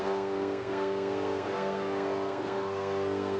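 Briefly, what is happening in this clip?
Automated pallet-handling gantry in a concrete pipe plant running as it positions bell-forming pallets, a steady pitched mechanical drone.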